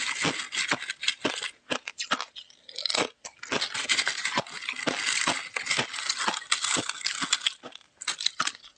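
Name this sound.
ice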